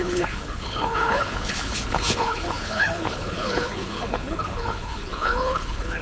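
Geese honking: many short calls, one after another, over a steady low rumble.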